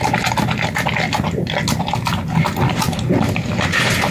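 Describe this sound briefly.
Dog eating wet rice, beans and chicken from a plastic tub: continuous wet chewing, smacking and licking in quick irregular clicks.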